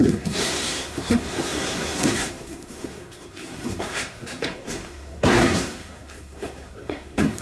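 A cardboard case of boxes being handled and opened: scattered knocks and rustling, with one loud thump about five and a half seconds in.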